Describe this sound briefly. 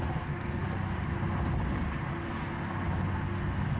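Steady engine hum and tyre rumble heard from inside a moving car, picked up by a dashcam.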